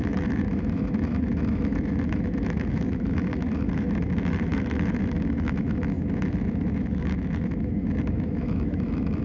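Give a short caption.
Steady low cabin noise of an Airbus A320-216 climbing out after takeoff: its CFM56 jet engines and the rushing airflow, heard from inside the passenger cabin.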